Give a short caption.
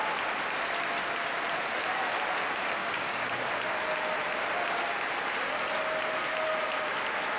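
A large audience applauding steadily.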